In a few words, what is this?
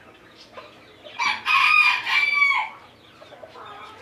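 rooster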